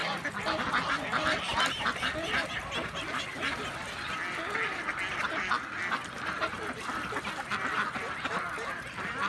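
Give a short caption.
A large flock of mallards and domestic ducks quacking and calling nonstop as they crowd together to eat scattered corn, a dense, overlapping chorus.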